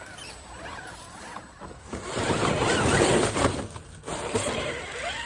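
Dry leaves and grit rustling and scraping under a small RC crawler truck's tyres as it climbs past the microphone. The sound swells loud about two seconds in, stops briefly, then carries on more quietly.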